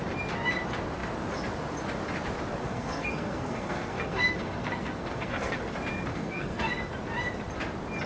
Voie Romaine, Saint-Georges-lès-Baillargeaux, France - Château deau
MS SCHOEPS/ MicroMic/ ZOOM H6